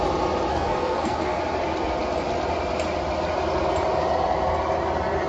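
A large-scale garden model train running along its track: a steady rumble with a steady whine, and occasional light clicks.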